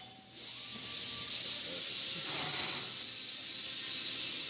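Plasma cutter hissing steadily, its compressed air rushing through the torch, starting about half a second in.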